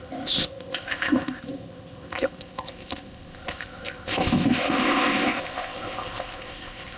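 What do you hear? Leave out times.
Water sloshing and splashing in a plastic cooler as bluegill are grabbed out of it by hand and dropped into a pond.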